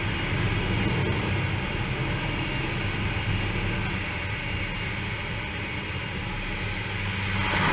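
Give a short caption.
Pilatus PC-6 Turbo Porter's turboprop engine and propeller, loud, as the aircraft lands and rolls on a grass airstrip.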